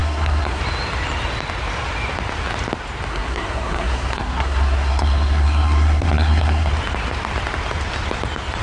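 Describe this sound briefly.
Steady rain.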